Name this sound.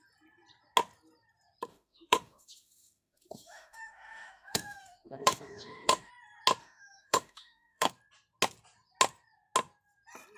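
knife chopping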